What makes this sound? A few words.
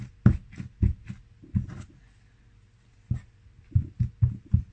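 knocking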